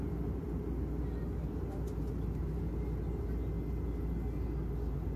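Airbus A321 cabin noise on descent toward the runway: the engines and the airflow over the fuselage make a steady, even low rumble.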